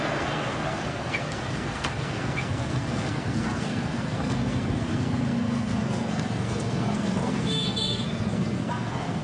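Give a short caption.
Dense motorbike and scooter street traffic.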